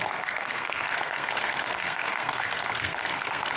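Applause from members of parliament in a large chamber, a steady patter of many hand claps greeting the next speaker as he goes to the lectern.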